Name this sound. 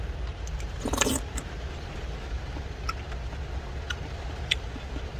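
car interior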